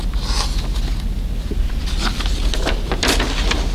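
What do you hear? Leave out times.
Papers rustling and being handled at a lectern microphone: a few short, soft scratchy rustles.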